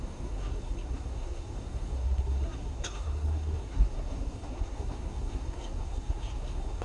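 Outdoor winter ambience: a steady low rumble with faint, short high chirps of small birds scattered through it, the clearest about three seconds in and a few more near the end.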